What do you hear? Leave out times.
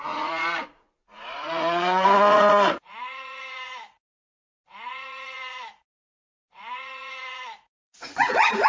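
A run of animal calls. First young calves give a string of bleating calls.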